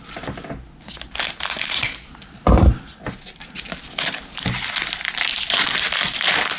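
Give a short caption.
A 1990-91 SkyBox basketball card pack being torn open by hand, its wrapper crinkling and crumpling in repeated bursts.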